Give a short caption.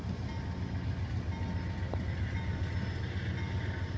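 Amtrak passenger train's stainless-steel cars rolling past on the rails, a steady low rumble of wheels on track.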